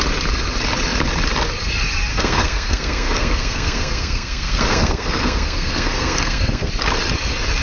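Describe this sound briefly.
Downhill mountain bike descending a trail at speed: steady wind buffeting the microphone over tyre rumble on dirt, with frequent knocks and rattles as the bike hits bumps.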